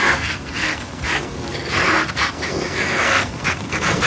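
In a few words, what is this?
pastel on paper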